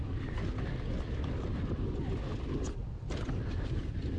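Heavy wind buffeting on the microphone while riding a mountain bike over a trail, with a few sharp knocks and rattles from the bike.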